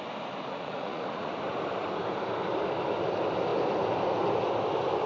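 Jet noise from a C-17 Globemaster's four Pratt & Whitney F117 turbofan engines on approach: a steady rushing sound that grows louder about three and a half seconds in as the aircraft closes in.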